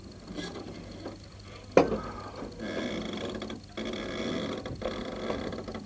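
Old wooden gate being pushed open: a sharp knock about one and a half seconds in, then the hinges and boards creak and scrape in three stretches.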